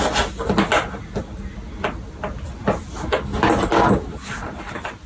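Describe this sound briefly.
Jigsaw puzzle pieces being handled on a table: scattered, irregular faint clicks and taps as pieces are picked up, set down and tried.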